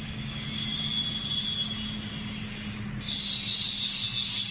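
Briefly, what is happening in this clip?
A vehicle engine running steadily.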